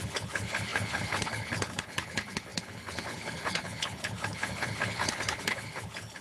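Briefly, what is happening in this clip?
Mechanical power hammer pounding a red-hot steel axe blank in a rapid, steady run of blows, its motor running underneath.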